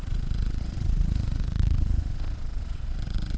vibrations plastic
Running a muscle massage gun over a plastic bag on a carpet. I don't know who would use this, but I find the sound quite pleasing.
plastic, buzz, vibrations, mechanical, massage, machine, stereo, vibrator